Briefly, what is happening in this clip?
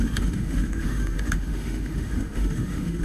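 Mountain bike riding a snowy, muddy woodland trail, heard through a camera mounted on the bike or rider: a steady low rumble of tyres and vibration, with several sharp knocks as the bike jolts over bumps.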